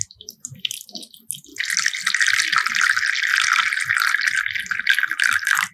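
Liquid pouring in a steady stream for about four seconds, then stopping abruptly, after a few light taps.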